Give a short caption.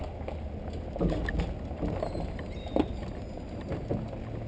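Boat and trailer rattling and knocking as they are towed slowly over a rough gravel road, over a low rumble of tyres and engine.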